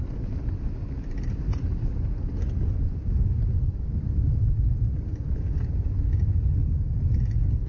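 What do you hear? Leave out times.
Heavy wind buffeting on the camera microphone.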